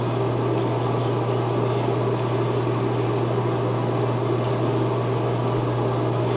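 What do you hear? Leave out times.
Ventilation fan running with a steady hum, a strong low tone under a steady hiss.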